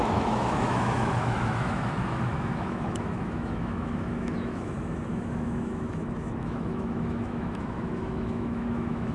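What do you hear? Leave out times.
Road traffic at an intersection.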